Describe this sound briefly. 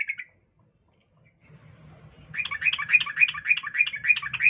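Female yellow-vented bulbul calling in repeated bursts of rapid chattering trills, with short sharp chirps between them. These are the in-heat 'ngerol' calls a female gives to draw a male.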